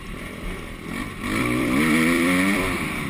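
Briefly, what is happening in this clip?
A motocross bike's engine heard from on the bike, revving up hard and dropping off again and again as it accelerates, shifts and backs off around the dirt track.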